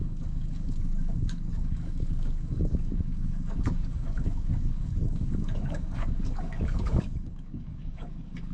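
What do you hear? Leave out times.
Wind rumbling on the microphone and water lapping around a small boat's hull, steady throughout, with a few sharp knocks.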